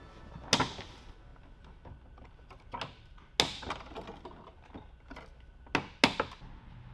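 Zip-tie tails being snipped off with hand snips: a few separate sharp clicks, about a half and two and a half to three and a half seconds in, then a quick cluster of three at six to seven seconds.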